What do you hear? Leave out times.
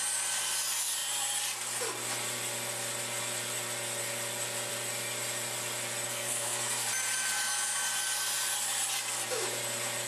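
Band saw running with a steady motor hum, its blade cutting through small wood pieces pushed on a crosscut sled. The rasping cut swells and eases in repeated passes.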